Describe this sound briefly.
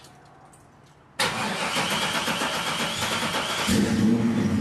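A 1966 Chevrolet Chevelle's engine being started.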